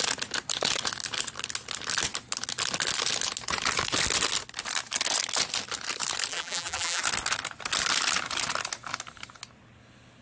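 Metallised anti-static bag crinkling and crackling as it is handled, a dense irregular crackle that stops near the end.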